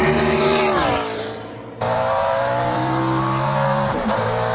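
Stock car's racing V8 at high revs passes by, its pitch falling as it goes away and fades. About one and a half seconds in there is an abrupt cut to an in-car engine sound, held steady at high revs with the pitch rising slightly.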